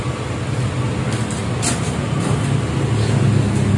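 A steady low mechanical hum, with a few faint clicks above it.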